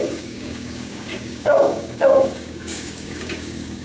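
Dog barking: the end of one bark right at the start, then two short barks in quick succession about two seconds in, typical of dogs play-fighting.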